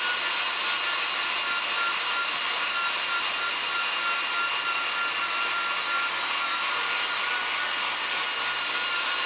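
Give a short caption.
Power tool spinning a wire wheel to buff a folded, flattened locked sheet-metal seam clean before fluxing.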